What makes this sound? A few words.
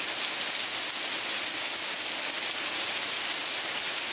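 rain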